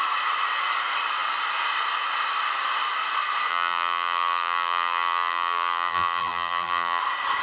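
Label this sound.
water pump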